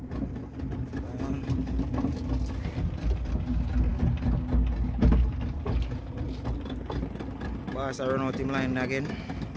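Outboard motor of an open fishing boat running steadily at sea, a low drone, with wind buffeting the microphone loudest about halfway through. A man's voice comes in briefly near the end.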